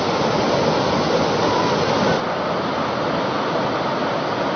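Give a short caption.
Mountain waterfall rushing over rock.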